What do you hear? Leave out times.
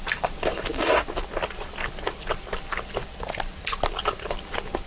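Close-miked eating: chewing and crunching on spicy sundae soup and kimchi, with many short sharp clicks scattered throughout and a few longer, louder bursts, over a steady low hum.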